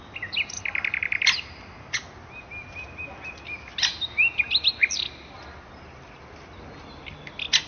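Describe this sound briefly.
Songbird singing.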